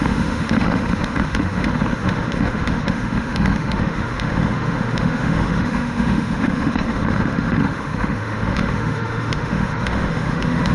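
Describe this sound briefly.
Can-Am Spyder F3-S three-wheeler's Rotax three-cylinder engine running under way at road speed, its note rising and falling with the throttle, with wind rushing and crackling over the onboard camera's microphone.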